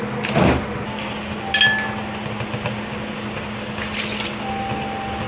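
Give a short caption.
Glass lid being set on a stainless steel cooking pot: a few light clicks.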